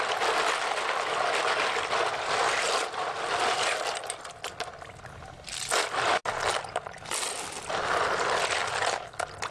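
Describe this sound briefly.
Small snail shells clattering and clinking together as hands rub and stir them, with water splashing and sloshing as they are washed in a plastic basin.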